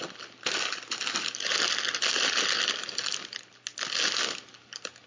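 Unopened snack bag of Cheetos popcorn being shaken hard, the popcorn rattling inside and the bag crinkling. The shaking comes in irregular bursts, dying down near the end.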